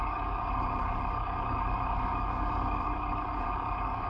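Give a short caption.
Motorcycle engine running at a steady cruise on the road, with steady wind rush over it.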